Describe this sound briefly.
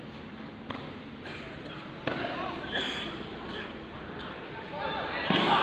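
Karate kumite bout in an echoing sports hall: a few sharp thuds.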